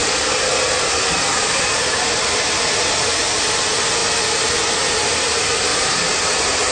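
A hair dryer running steadily at one constant pitch.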